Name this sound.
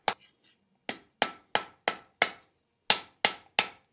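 hammer on anvil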